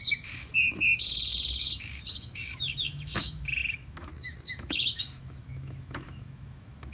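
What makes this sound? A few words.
bird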